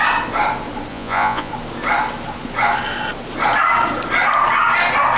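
A dog barking repeatedly, short yapping barks a few a second.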